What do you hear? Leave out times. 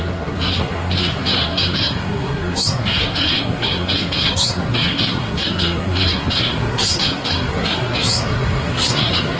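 Light-vented bulbul nestlings begging for food: rapid runs of thin, high, rising chirps in bouts.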